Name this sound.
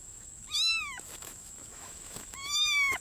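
kitten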